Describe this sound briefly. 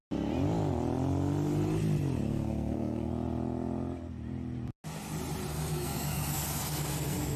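Motorcycles riding past one after another, engines revving, their pitch rising and falling as each goes by. The sound cuts out abruptly for an instant several times.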